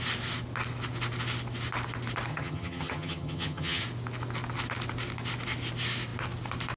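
Pen scratching on paper as words are written, with scattered sharp ticks and a steady low hum underneath. It starts and cuts off abruptly.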